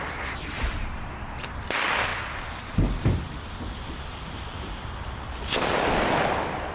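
Funke Honey Badger firecracker: the lit fuse fizzes, a sharp crack comes about two seconds in, and the main bang, the loudest sound, goes off about five and a half seconds in and echoes away over a second or so.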